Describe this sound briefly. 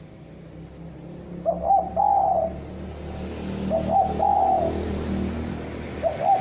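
Spotted dove (Javan derkuku) cooing its territorial call at a rival.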